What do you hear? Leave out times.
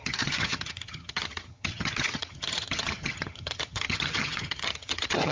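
Fireworks finale.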